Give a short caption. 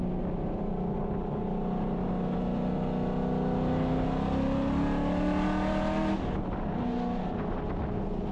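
Cabin sound of a 2013 Mustang GT's 5.0-litre V8 under full throttle from a standing start.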